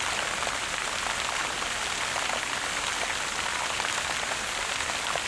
Budapest, Palatinus strand, Hungría - Water and light show in fountain
Recorded with the XY microphone of a Zoom H&.